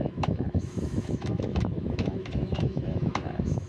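A woman's voice muttering low and indistinct over a steady low rumble.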